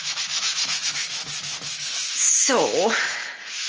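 Scourer sponge scrubbed quickly back and forth over a wet, soapy wooden furniture top, about six or seven strokes a second. The scrubbing stops about two seconds in.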